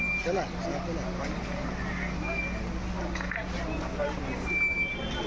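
Steady low hum of a running vehicle engine under the murmur of a walking crowd, with three short high beeps about two seconds apart.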